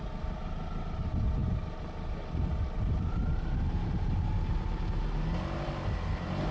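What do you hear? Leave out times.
Opel Astra G's 1.6 16-valve four-cylinder petrol engine running.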